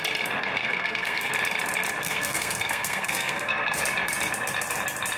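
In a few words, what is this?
marble run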